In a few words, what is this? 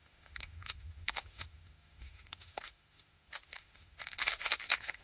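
wrapper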